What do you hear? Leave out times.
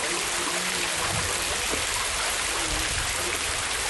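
Thin waterfall splashing into a rock pool, a steady low hiss of falling water; the falls are running as a mere trickle in drought.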